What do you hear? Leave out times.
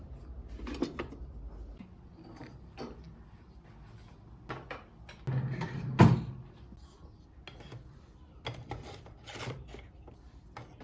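Household handling sounds: irregular knocks and clicks of objects being moved and set down.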